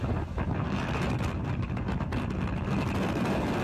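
Steady rushing wind buffeting a phone microphone at road speed, mixed with the rumble of the moving vehicle, heard from inside a car riding on a moving tow truck.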